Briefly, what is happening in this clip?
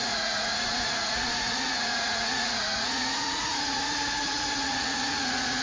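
FPV racing quadcopter's electric motors and propellers buzzing loudly, the pitch rising and falling with the throttle.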